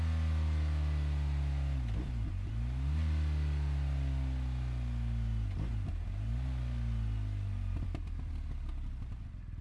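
BMW R 1250 GS motorcycle's boxer-twin engine running through its exhaust. The note slowly falls in pitch, broken every three to four seconds by a brief dip and quick recovery, with a few sharp pops near the end.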